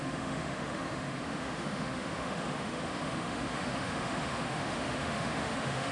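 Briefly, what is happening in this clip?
Heavy Scania tractor unit's diesel engine pulling a roughly 30-ton articulated dump truck on a lowboy trailer at low speed, a steady engine drone that grows gradually louder as the truck comes closer.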